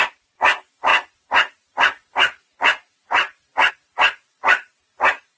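Meerkat calling: a quick series of short, evenly spaced calls at about two a second, the last one after a slightly longer gap.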